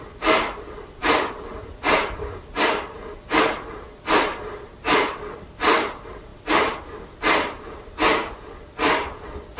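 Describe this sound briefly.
Kapalabhati (breath of fire) breathing.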